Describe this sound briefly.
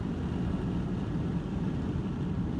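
BMW 335i's twin-turbo N54 inline-six, fitted with upgraded 19T turbos and running on E85, pulling at full throttle in third gear from about 2,000 rpm.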